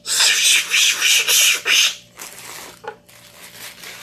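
Hands rubbing briskly together, about three strokes a second, for a couple of seconds. Then come a few softer rubs and a single click.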